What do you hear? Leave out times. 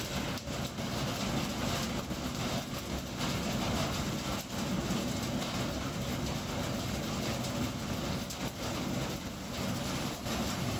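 A PCB component disassembly machine running, with waste circuit boards tumbling and rattling inside its heated rotating drum as the loosened components are knocked off and drop out. It makes a steady mechanical noise, dense with small clicks and clatter.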